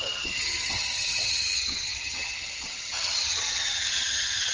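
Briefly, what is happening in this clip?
Cordless drill boring a small hole through the wooden hull planking: the motor whines steadily while the bit cuts. Its pitch shifts a couple of times.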